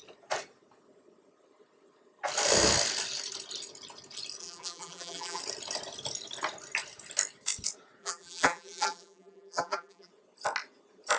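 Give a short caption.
Blouse fabric being handled and smoothed on a sewing-machine table: irregular rustles and small clicks.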